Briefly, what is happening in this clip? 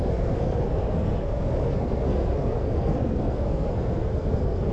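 Car driving along: a steady rush of road and wind noise that holds even throughout.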